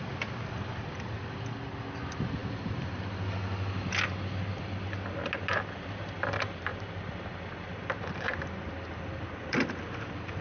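A hand ratchet wrench clinking against metal engine parts as removed parts are bolted back on: a handful of sharp, separate clinks over a steady low hum.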